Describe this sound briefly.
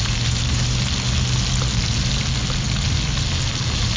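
Catfish pieces frying in oil in a pan on a portable gas camp stove: a steady sizzle.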